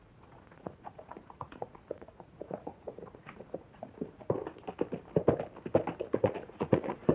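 Horse's hoofbeats at a fast pace, a rapid run of sharp strikes on the ground. They are faint at first and grow louder about four and a half seconds in.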